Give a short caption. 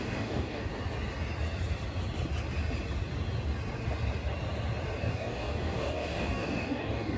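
Double-stack intermodal container cars rolling past: a steady rumble of steel wheels on rail, with short faint wheel squeals now and then.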